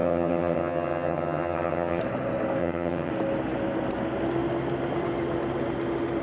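Engine of a tracked military armoured vehicle running with a steady, even drone.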